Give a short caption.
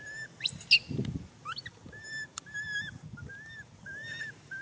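Baby monkey calling: a run of about a dozen short, high, whistle-like coos.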